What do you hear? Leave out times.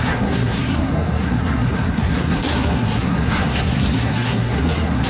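Saluki puppies' paws scampering and scuffing on a vinyl floor.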